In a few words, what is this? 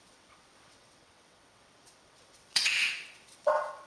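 dog bowl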